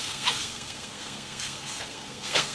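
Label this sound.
wok stirring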